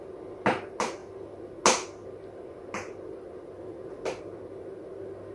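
A handful of sharp plastic clicks, about six spread over five seconds with the loudest near two seconds in, as a plastic Finish dishwasher cleaner bottle is handled and its top seal is picked off. A faint steady hum runs underneath.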